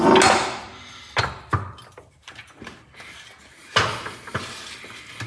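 A jack being manoeuvred under a transmission: a few sharp metal knocks and clunks with quiet gaps between them, the loudest about four seconds in.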